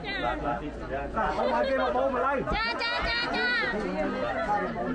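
Speech only: several people talking at once, a crowd's chatter.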